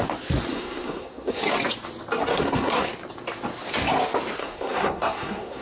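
Irregular plastic clicks, knocks and rustling as a battery charger and its cable are handled and plugged into the tractor's charging socket.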